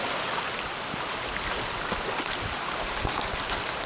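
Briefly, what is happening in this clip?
Steady hiss of rain falling on a river, with scattered sharp raindrop ticks.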